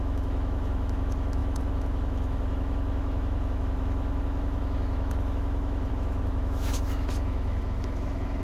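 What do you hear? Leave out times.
A steady low machine hum, like an idling engine.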